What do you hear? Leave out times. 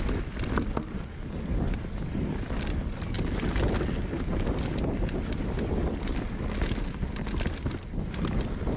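Wind rushing over an action-camera microphone as a mountain bike rides fast along a dirt trail. Steady tyre noise runs underneath, with frequent short clicks and rattles from the bike over rough ground.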